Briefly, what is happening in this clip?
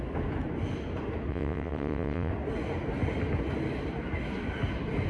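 Kawasaki R160B subway train running at speed on the track: a loud, steady rumble of wheels on rail with occasional clicks over rail joints. A faint high wheel squeal comes in during the later part.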